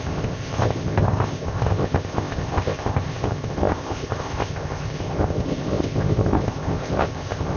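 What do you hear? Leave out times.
Outboard motor running steadily at speed while towing, a constant low drone, under heavy wind buffeting on the microphone and the rush of the churning wake.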